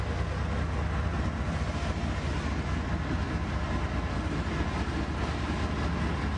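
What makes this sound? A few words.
freight train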